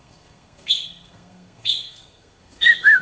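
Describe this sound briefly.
Caged red-whiskered bulbul calling.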